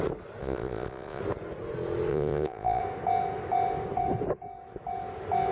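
Level-crossing warning bell ringing in a steady repeated ding, about two strikes a second, over the rumble of an approaching train. The bell fades under the rumble for a couple of seconds and comes back loud about two and a half seconds in.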